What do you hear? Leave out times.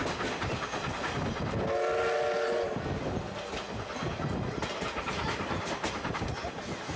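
Train ride inside an old passenger coach hauled by a C11 steam locomotive: the coach rolls along steadily with wheels clicking over the rail joints.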